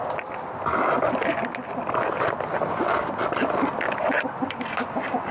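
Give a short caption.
Irregular knocks, clicks and rustling of hands-on handling work.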